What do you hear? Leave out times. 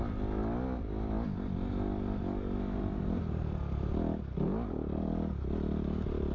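Dirt bike engine heard from the rider's seat, its pitch rising and falling again and again as the throttle is worked over rough trail, with scattered knocks from the bike over rocks.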